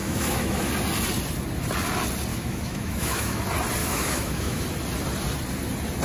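A large fire of burning debris and a fire hose stream played onto it, making a steady dense rush with a low rumble beneath. A single sharp pop comes about five and a half seconds in.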